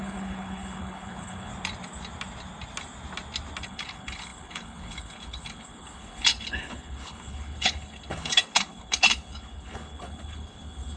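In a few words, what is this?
metal clinks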